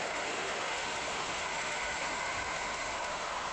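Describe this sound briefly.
O gauge model Class 37 diesel and a rake of loaded MGR coal hopper wagons rolling along the track with a steady rumbling run.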